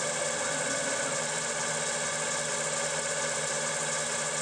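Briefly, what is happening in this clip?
Servo-driven 4th-axis spindle on a CNC mini mill running at speed while a fixed drill spot- and peck-drills a through hole in the spinning aluminium part: a steady machine whine made of several tones at once.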